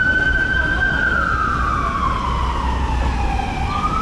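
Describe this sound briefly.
Emergency vehicle siren on a slow wail.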